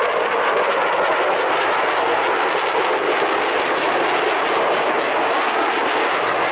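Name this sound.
jet engine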